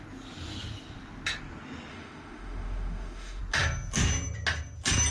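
Hammer blows knocking the cotter pin out of a bicycle crank to free the crank from the axle: one strike about a second in, then four quick strikes near the end, each with a short metallic ring.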